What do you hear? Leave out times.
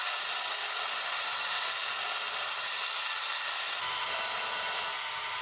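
Bandsaw cutting through brass plate: a steady, grinding blade-on-metal noise.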